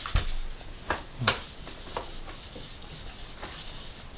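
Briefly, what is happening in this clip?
Paper towel rubbing and scrubbing over the painted metal casing of a Necchi Supernova sewing machine to lift yellow staining: a faint, scratchy wiping with irregular small clicks and taps.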